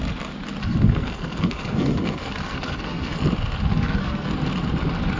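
Wind buffeting the microphone of a camera on a moving bicycle: uneven low rumbling gusts over a steady hiss.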